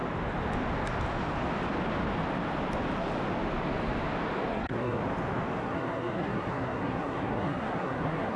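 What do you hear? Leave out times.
Heavy rain falling steadily.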